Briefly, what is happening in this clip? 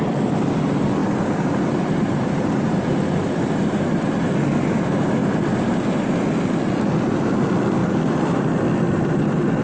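Steady low rumble of a car's engine and tyres heard from inside the cabin while driving on a highway.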